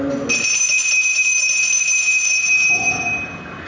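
Puja hand bell (ghanta) rung continuously for about three seconds, one bright ringing tone with a fast shimmer. It starts half a second in as the chanting breaks off. The chanting resumes faintly under it near the end.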